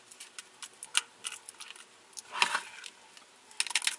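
Lipstick cases being handled and sorted in a slotted drawer organizer: scattered light clicks of the cases and caps, with a denser clatter a little past the middle and again near the end as several are moved together.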